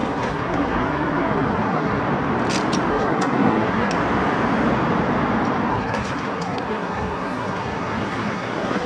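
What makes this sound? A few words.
traffic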